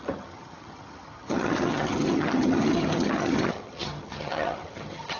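Heavy wooden furniture being hauled up a metal staircase. A dense, grinding scrape starts suddenly about one and a half seconds in and lasts about two seconds, followed by a few lighter knocks.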